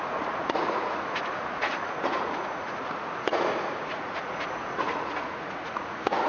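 Tennis rally on a clay court: sharp knocks of ball on racket strings and ball bounces, about one every second or so, over a steady background hiss.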